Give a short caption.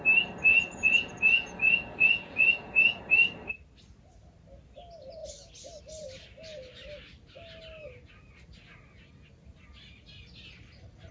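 Helmeted guineafowl cackling.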